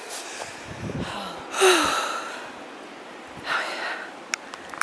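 A hiker breathing hard after a long uphill climb: a loud breathy exhale with a short falling voiced note about two seconds in, and another breath near four seconds. A few light clicks come near the end.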